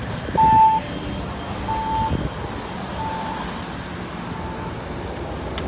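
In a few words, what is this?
car chime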